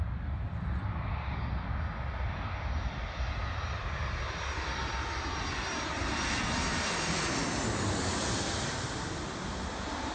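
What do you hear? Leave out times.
Airbus A330-200 twin-engine jet airliner on final approach, passing low overhead.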